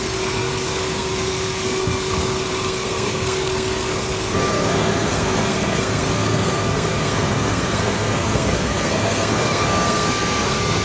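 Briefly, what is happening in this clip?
Concrete mixer truck running with a steady hum as wet concrete slides down its chute.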